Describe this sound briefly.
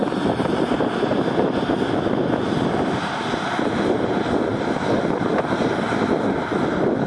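Deutz-Fahr combine harvester running steadily while cutting and threshing standing wheat: a steady, even drone of engine and machinery.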